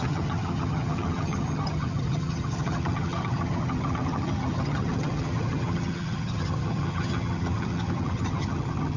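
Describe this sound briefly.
Komatsu bulldozer's diesel engine running steadily under work.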